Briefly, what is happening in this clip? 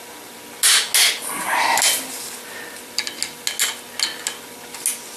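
Sharp metal clicks and clinks from a socket on a long extension and a torque wrench being worked on ARP connecting rod bolts.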